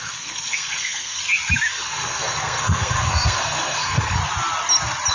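Outdoor ambience with scattered short bird chirps over a steady hiss, broken by a few dull low thumps about one and a half to four seconds in.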